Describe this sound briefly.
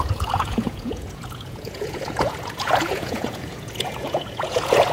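Small lake waves lapping and splashing against stones and branches at the water's edge, in irregular slaps.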